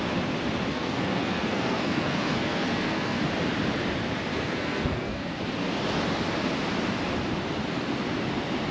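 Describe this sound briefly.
Surf from a big swell breaking and washing on a sandy beach, with wind buffeting the microphone.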